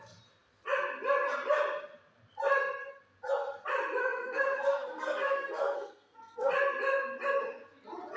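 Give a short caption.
A dog barking repeatedly and insistently.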